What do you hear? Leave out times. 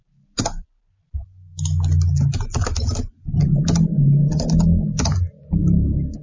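Typing on a computer keyboard.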